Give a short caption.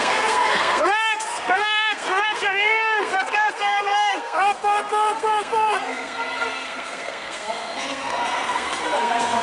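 Spectator crowd at an indoor track meet: a steady murmur of chatter.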